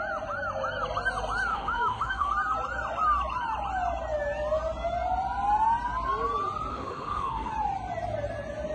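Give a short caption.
Several emergency-vehicle sirens sounding at once as the vehicles pass.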